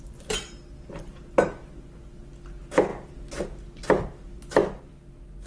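Chef's knife slicing a tomato on a cutting board: about seven separate knocks as the blade goes through and meets the board, irregularly spaced.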